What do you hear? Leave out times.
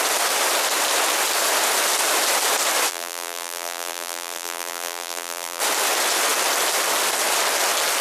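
Heavy rain falling steadily: a dense, even hiss of countless drops, mostly in the upper range.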